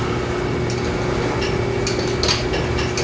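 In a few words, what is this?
hum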